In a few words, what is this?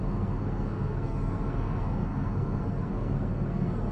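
truck engine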